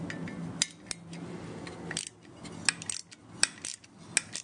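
Metal hand tools and a small bolt clinking against a small engine as the bolt is taken off: about ten irregular sharp metallic clicks.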